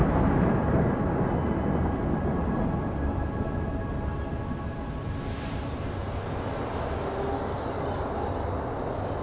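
Thunder rumbling and slowly dying away over a steady hiss of rain. Crickets start a high, steady chirping about six and a half seconds in.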